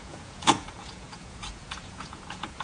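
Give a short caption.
Hand screwdriver turning a small screw into a phone-holder swivel mount: light scattered clicks and ticks.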